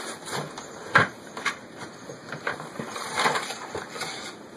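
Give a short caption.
A small plastic waste bin being pulled over: crumpled paper and tissue rustling and the bin and a plastic bottle inside knocking in a series of irregular clicks.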